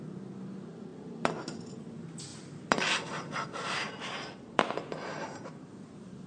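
Handling noise from a handheld phone moved about close to surfaces: three sharp clicks, the second followed by a couple of seconds of scraping and rubbing, over a steady low hum.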